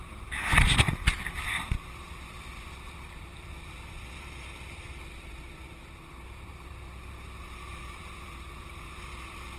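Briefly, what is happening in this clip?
Small inflatable boat moving over calm sea: a low steady hum with faint water wash.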